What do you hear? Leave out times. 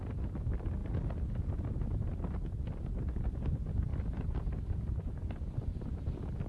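Falcon 9 first stage's nine Merlin engines heard from a distance as a steady, deep rumble.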